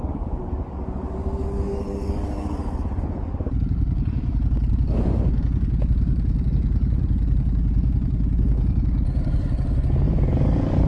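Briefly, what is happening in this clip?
Motorcycle engine from the rider's helmet camera.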